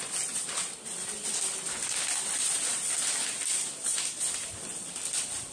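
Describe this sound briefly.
Sheets of paper rustling and crackling as they are handled and shuffled, in short irregular strokes.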